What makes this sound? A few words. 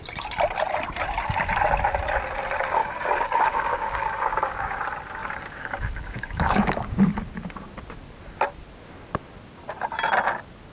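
water pouring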